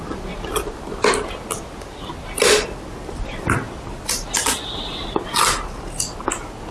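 Pocket-knife blade slitting the seal on a small cardboard box, and the box being handled: a string of sharp clicks and snaps with a short scrape, the loudest snap nearly two and a half seconds in.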